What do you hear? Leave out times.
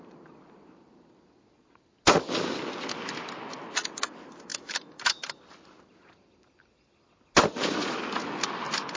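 Scoped bolt-action rifles fired single shots.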